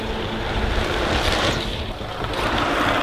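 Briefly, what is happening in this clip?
Wind rushing over the microphone of a camera riding on a mountain bike at speed, swelling and easing several times.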